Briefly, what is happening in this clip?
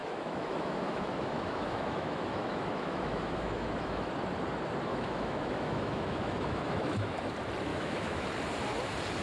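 Rushing whitewater of a small river rapid around an open canoe, a steady loud hiss, with wind on the microphone.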